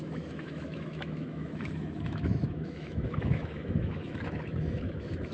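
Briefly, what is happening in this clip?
Steady low hum from an electric fishing rig, with water sloshing as someone wades and works the probe.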